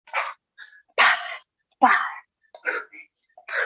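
A woman's short, breathy exhalations, about one a second, from the exertion of doing push jacks.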